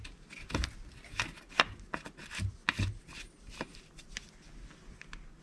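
Filler cap being set on and screwed down by hand on a Husqvarna 272XP chainsaw's tank: a run of faint, irregular clicks and rubs.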